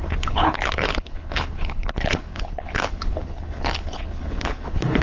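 Frozen basil-seed ice being bitten and chewed close to the microphone: a run of sharp, irregular crunches and cracks as the ice breaks between the teeth.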